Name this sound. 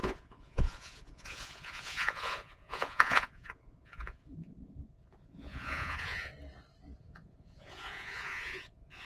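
tool on paper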